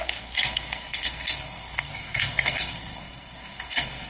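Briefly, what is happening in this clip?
A strip of adhesive tape handled and dabbed on the skin to lift glitter fallout: about a dozen small, sharp, irregular crackles and clicks, otherwise quiet.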